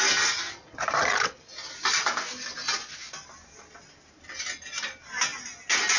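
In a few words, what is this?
baking tray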